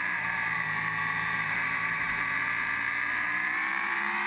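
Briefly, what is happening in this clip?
Sportbike engine at high revs, heard from onboard with wind rush.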